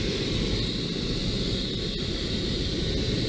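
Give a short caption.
Helicopter running at close range: a steady, loud rotor and engine noise with a constant high whine.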